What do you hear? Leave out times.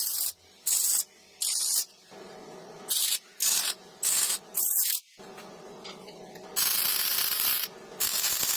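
MIG welder arc crackling on steel square tube: a quick series of about a dozen short tack-weld bursts.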